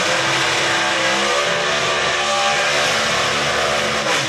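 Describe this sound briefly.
Drag-racing car's engine held at high revs through a burnout, its pitch climbing.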